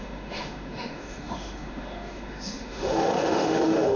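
Soft breathing and small sniffing noises close to a microphone, then about three seconds in a louder, longer rush of breath or stifled laughter.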